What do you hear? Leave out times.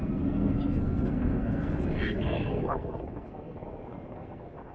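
A boat engine running with wind and water noise.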